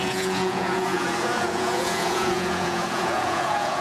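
Pack of late model stock cars racing around an oval, their V8 engines held at high revs and slowly rising and falling in pitch as they pass through the turn.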